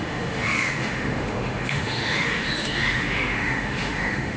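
A bird calling over and over, short calls about every half second, with a couple of faint clicks of eating.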